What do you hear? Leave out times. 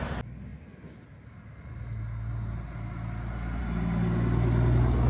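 Heavy diesel semi-trailer trucks passing by the roadside, in short clips that cut abruptly from one to the next.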